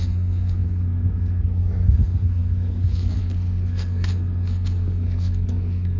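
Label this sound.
puppy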